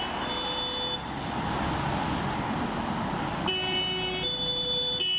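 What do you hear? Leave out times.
Heavy rain hissing on wet pavement.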